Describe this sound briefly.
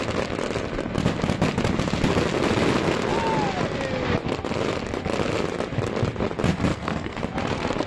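Fireworks display: a dense, continuous barrage of shells bursting and crackling in rapid succession.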